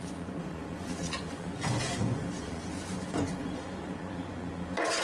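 Wooden boards being handled and taken out of a metal dovetail jig: a few soft knocks and rubs, with a sharper wooden knock near the end.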